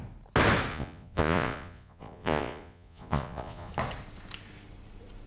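Mallet blows driving a steel hole punch through sailcloth into a wooden board, cutting the hole for a grommet in the sail's corner. About seven strikes roughly a second apart, the later ones fainter.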